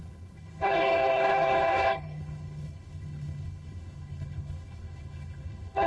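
Diesel freight locomotive's multi-chime air horn sounding from an approaching train: one long chord blast of about a second and a half, then a short blast about five and a half seconds in, over a low steady rumble.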